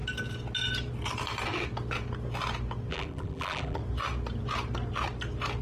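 Crunching as a piece of air-fried shark fin is bitten into and chewed. A quick run of crunches comes first, then single crunchy chews about every half second.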